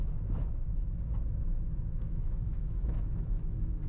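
Motor vehicle running, a steady low rumble with a few faint knocks.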